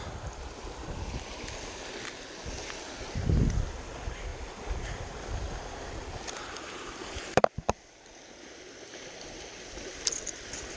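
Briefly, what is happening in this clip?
Wind rumbling on a body-worn camera's microphone.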